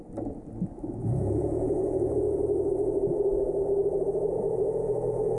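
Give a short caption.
Muffled underwater sound picked up by a camera held in the water: a low rumble with scattered short knocks and thumps.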